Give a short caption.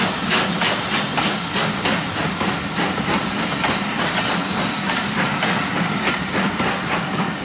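Southern Railway U class 2-6-0 steam locomotive No. 31806 pulling away, its exhaust beats coming faster as it gathers speed over a loud hiss of steam escaping around the cylinders.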